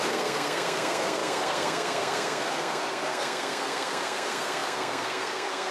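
Steady roar of street traffic noise, slowly fading, with a faint click about three seconds in.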